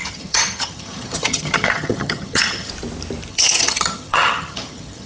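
Sharp plastic clicks and snaps from a 35mm film canister being opened and the film cassette taken out and handled, about half a dozen in all with a quick cluster a little past the middle.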